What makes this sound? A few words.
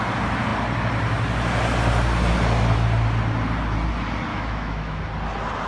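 gate opener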